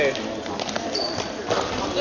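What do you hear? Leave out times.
Korfball being played on a sports-hall floor: the ball bouncing and a few sharp ball impacts, with indistinct calls from the players.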